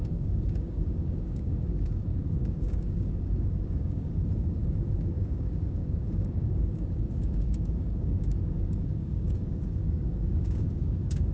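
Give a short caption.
Steady noise of jet engines and rushing air inside an airliner's cabin on final approach for landing, with a thin steady hum over the low rumble.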